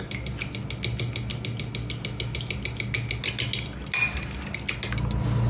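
A metal fork beating an egg in a small glass bowl: fast, even clinks of the fork against the glass for about four seconds, ending with one sharper, louder clink.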